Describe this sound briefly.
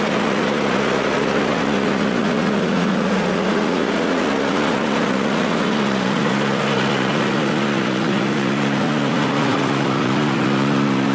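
Lockheed L-188 Electra's Allison turboprop engines and propellers running steadily in flight, heard from inside the aircraft as a hum of several steady low tones over a rush of air.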